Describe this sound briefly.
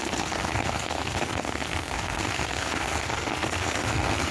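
Heavy monsoon rain pouring onto a wet street and pavement: a steady, dense hiss of falling rain.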